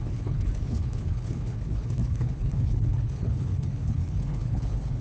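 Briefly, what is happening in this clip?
Steady low road and engine rumble inside a moving car's cabin on a wet highway, with the hiss of tyres and rain on the windshield over it.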